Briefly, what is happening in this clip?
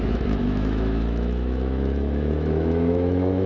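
Kawasaki ZX-10R's inline-four engine accelerating hard.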